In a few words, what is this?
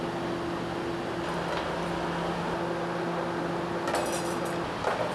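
metal dishes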